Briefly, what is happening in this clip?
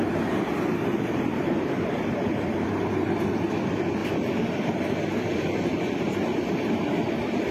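Bangladesh Railway Subarna Express passenger coaches running through the station at speed without stopping: a loud, steady rumble and rattle of wheels on the rails.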